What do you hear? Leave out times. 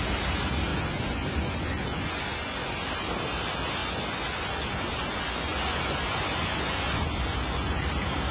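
Loud, steady rush of air into an airliner cabin through a door opened in flight, a deep, even roar that drowns everything else.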